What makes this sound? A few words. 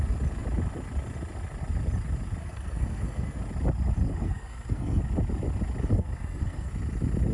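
rumble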